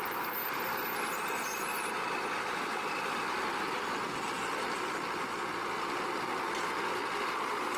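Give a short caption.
Heavy construction vehicle engine running steadily.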